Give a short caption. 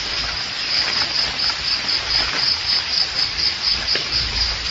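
Insects chirping.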